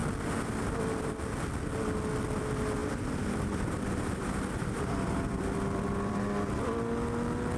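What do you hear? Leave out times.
Heavy wind rush on the microphone at highway speed on a Suzuki Hayabusa, with the bike's inline-four engine running as a steady tone underneath that drifts in pitch.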